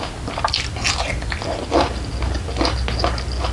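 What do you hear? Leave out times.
Close-miked eating: crisp bites and crunching on a raw vegetable dipped in sambal, with wet chewing in between, over a steady low hum.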